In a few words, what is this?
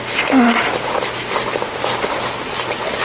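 toy handling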